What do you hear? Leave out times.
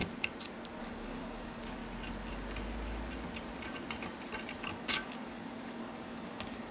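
Sparse small metallic clicks and taps as the parts of a Weihrauch spring air rifle are handled while the breech pivot bolt and its washer are taken out.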